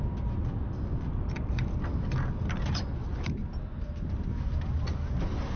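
Truck engine running with a steady low rumble, with a run of light clicks and rattles between about one and three seconds in.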